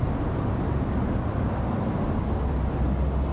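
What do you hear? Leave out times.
Steady city street traffic noise.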